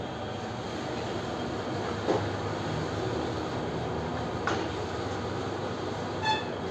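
Veg Manchurian being stir-fried in a wok over a high-flame gas burner: a steady roar of burner and frying, with flames flaring up from the wok. A metal ladle knocks against the wok about two seconds in and again near the middle, and a short ringing tone sounds later.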